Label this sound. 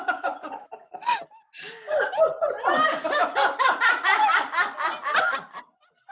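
laughter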